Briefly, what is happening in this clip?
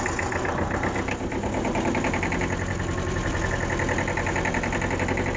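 Tractor engine running steadily under way, pulling a small trailer.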